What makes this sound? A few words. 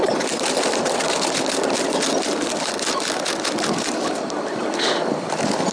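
fire starter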